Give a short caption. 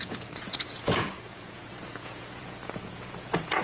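Scattered thumps and clicks from an old film's soundtrack over a faint steady hum.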